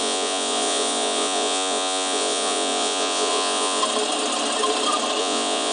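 Milling machine running steadily with a boring bar feeding down through a welded steel swing arm's needle bearing bore. It is taking a light cut of about two thousandths per side to true a bore that welding distorted out of round.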